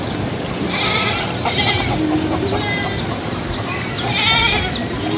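Goats or sheep bleating: several short, wavering calls, the loudest about four and a half seconds in.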